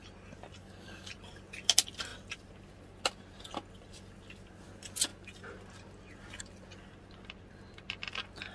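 Eating sounds: chewing with scattered sharp clicks and taps, several in quick succession near the end.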